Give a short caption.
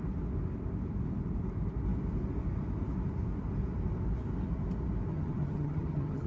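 Boeing 737 cabin noise on final approach.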